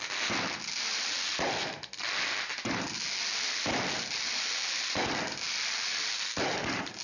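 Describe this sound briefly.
A 16-shot, 200 gram consumer firework cake firing.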